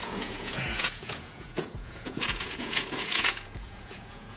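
Plastic and metal parts of a Vendstar 3000 candy vending machine clattering as it is handled, with a dense burst of rattling about two seconds in.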